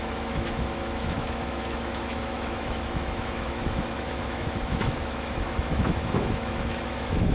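Mobile crane's diesel engine running steadily under load as it hoists a tipped dump truck. Gusts of wind buffet the microphone, strongest near the end.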